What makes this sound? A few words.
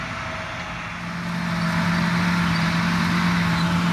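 tractor engine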